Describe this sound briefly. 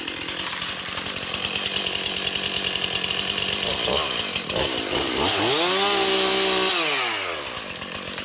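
Gas chainsaw hinge-cutting small trees.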